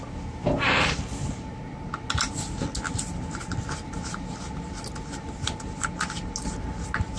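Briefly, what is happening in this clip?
Small scattered clicks and scrapes of a screwdriver working at the screws of a clear plastic hospital-grade mains plug.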